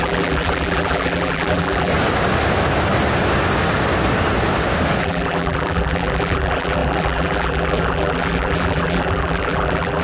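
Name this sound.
rapids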